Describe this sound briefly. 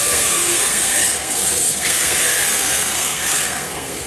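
Electric 1/10-scale RC drift car (3Racing Sakura D4) whirring with a high motor and drivetrain whine.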